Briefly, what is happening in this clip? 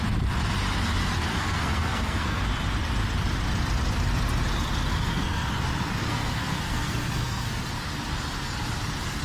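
An RET city tram approaching along its track toward the stop, mixed with passing street traffic: a steady rumble and hiss.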